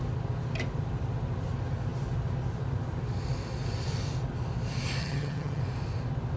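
A single sharp click about half a second in, then two spells of paper rustling as a hand slides over the Lego instruction sheet, over a steady low hum.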